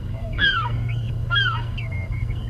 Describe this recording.
walking over shingle beach on the "island" - the old harbour wall of Port Carlisle. Many seabirds in background. ST350 mic. Binaural decode.